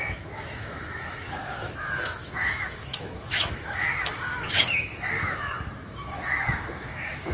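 Crows cawing, about six separate calls spread a second or so apart. A few sharp clicks or knocks fall between them, the loudest about four and a half seconds in.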